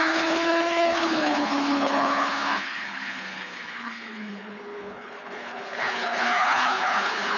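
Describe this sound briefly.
Hill-climb race car engines at full throttle, revving high and running up through the gears, the pitch falling at each upshift. Several loud runs come and go with quieter gaps between them.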